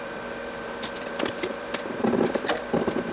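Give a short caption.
Small clicks, taps and rustles of hands handling capacitor leads, solder wire, the soldering iron and the circuit board in a metal helping-hands clamp. The sounds come in scattered clusters over a faint steady hum.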